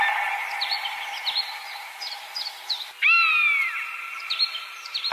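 Elephant calling: a high, bending trumpet-like squeal about two and a half seconds in, with small repeated chirps and a steady high background hum throughout.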